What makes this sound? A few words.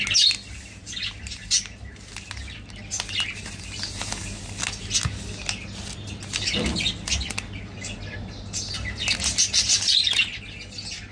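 candy wrapper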